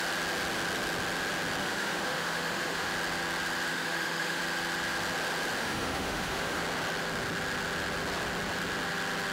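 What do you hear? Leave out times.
Powered parachute's engine and pusher propeller running steadily in flight, very loud.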